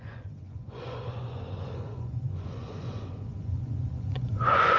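A woman's audible breathing: two soft breaths, then a louder, sharper breath near the end.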